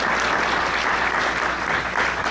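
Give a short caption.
Audience applauding, a dense, steady patter of many hands clapping.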